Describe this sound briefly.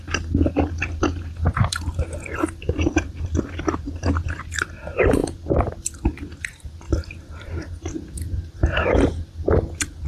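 A person eating close to the microphone: chewing with many short, crisp crunches and a few louder bites.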